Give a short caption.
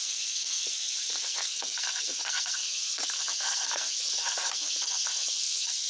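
Scattered light clicks and taps of a tape measure and marker being handled against a plastic boat hull, over a steady high-pitched hiss that slowly swells and eases.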